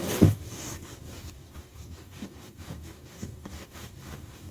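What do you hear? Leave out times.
Paint roller rolling green paint over a canvas: quiet, repeated rubbing strokes, with a few louder short knocks scattered through, over a low steady hum.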